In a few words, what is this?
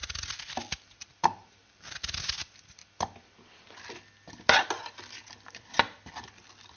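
water tap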